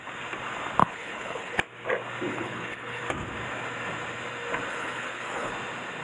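Steady factory background hum and hiss, with a couple of sharp clicks about a half and one and a half seconds in.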